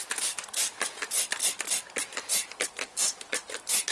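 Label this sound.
spray bottle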